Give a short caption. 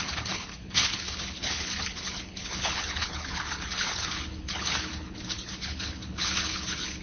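Aluminium foil crinkling and rustling as it is folded around a salmon fillet, with a few short pauses; a low steady hum underneath.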